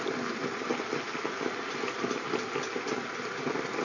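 Dark sauce bubbling vigorously around salmon fillets in a cast iron pan: a steady fizzing simmer dotted with many small pops.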